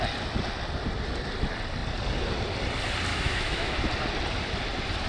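Wind buffeting the microphone, over the steady wash of small waves breaking on a sandy shore.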